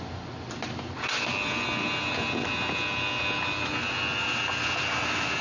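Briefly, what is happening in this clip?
Canon Pixma TR7620a printer's scanner mechanism starting a document scan: a few clicks.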